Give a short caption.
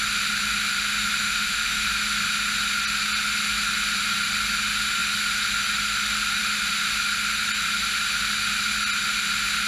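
Diamond DA40 NG's Austro AE300 turbo-diesel engine and propeller running steadily in cruise, heard inside the cabin as an even, unchanging drone of several steady tones.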